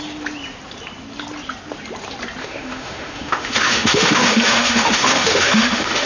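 A hooked fish splashing and thrashing at the surface of a pond against a bent bamboo rod. The water sound starts suddenly about three seconds in, a loud burst of splashing with many sharp slaps, and dies down near the end.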